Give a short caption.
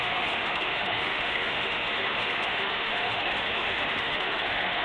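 1937 Case CC tractor's four-cylinder engine running steadily under load as it pulls the sled.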